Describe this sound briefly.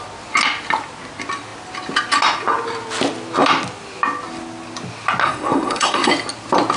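Metal hand tools and brake caliper parts clinking and knocking against each other, as a caliper is being stripped down. There are many short, irregular clinks with brief pauses between them.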